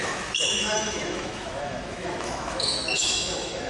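Sports shoes squeaking on the court floor during badminton footwork, two sharp high-pitched squeaks, one about half a second in and one about three seconds in.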